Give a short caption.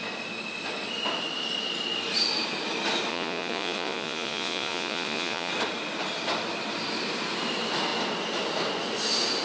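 Subway train running through the station: a loud steady rumble of wheels on rails, with high-pitched wheel squeals that come and go and a few sharp clicks.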